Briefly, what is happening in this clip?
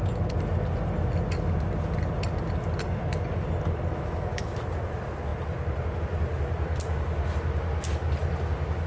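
Diesel locomotives hauling a passenger train upgrade, a steady low engine drone slowly fading.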